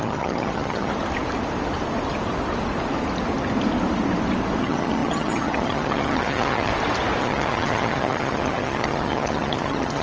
Hågadalen-Nåsten, near Stabbymalm, Uppsala, Sweden - birds singing near streamlet in Håga forest
a warm day in February. recorded with H2n set on a treestump, 2CH mode
Svealand, Sverige, February 2020